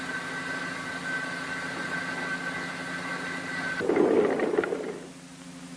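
Steady mechanical hum with a faint high whine on an old film soundtrack. About three and a half seconds in, a louder, rough burst lasts about a second, and the high whine cuts off as it starts.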